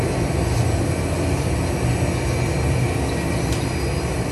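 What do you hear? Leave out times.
Simulated Airbus A320 engine and runway-roll rumble under reverse thrust and manual braking during a rejected takeoff.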